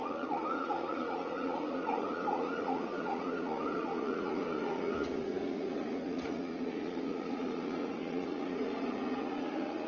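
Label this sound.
RC car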